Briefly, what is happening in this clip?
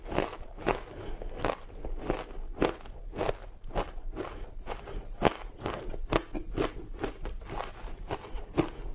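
Close-miked crunching and chewing of ice coated in dry matcha powder: a dense, continuous run of crisp crunches.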